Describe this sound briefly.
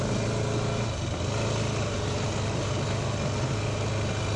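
Off-road vehicle engine running steadily at an even, unchanging pitch.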